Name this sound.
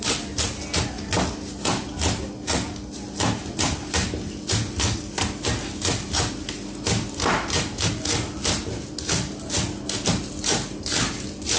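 knife chopping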